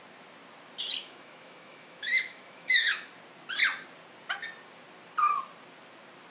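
Congo African grey parrot giving a string of about seven short, high whistles and chirps, several of them sliding down in pitch.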